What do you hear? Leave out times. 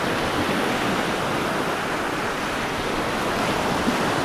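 Ocean surf.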